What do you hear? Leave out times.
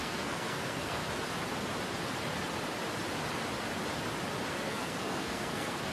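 Steady, unchanging rush of falling water from a waterfall, an even hiss-like noise with no breaks or changes in level.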